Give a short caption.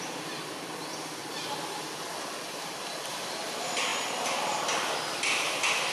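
Outdoor ambience: a steady background hiss with faint high chirps.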